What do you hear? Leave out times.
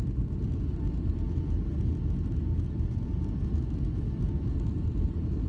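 Boeing 757-200 cabin noise on final approach with flaps extended: a steady, loud rumble of engines and rushing air, with a faint steady whine above it.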